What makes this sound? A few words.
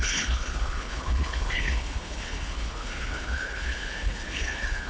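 siren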